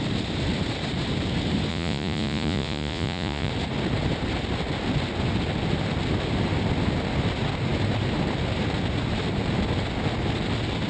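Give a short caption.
Race car driving at speed on a circuit, heard through a camera mounted on its bonnet: engine noise buried under steady, heavy wind rush on the microphone.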